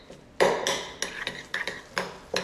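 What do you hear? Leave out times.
Metal spoon stirring and scraping a thick mashed egg-yolk and mayonnaise filling in a bowl.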